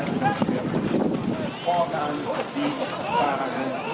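Hooves of a four-pony driving team running on turf, a quick uneven clatter, with the rattle of the marathon carriage behind them and speech over it.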